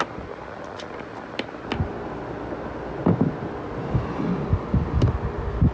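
Pens and highlighters clicking against white plastic organiser trays in a desk drawer, followed by a run of low thumps and knocks from about three seconds in, the loudest near the start of that run.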